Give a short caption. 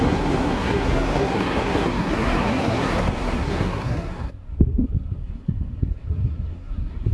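Freight train of tank wagons rolling past at speed, a steady loud rushing of wheels on rail.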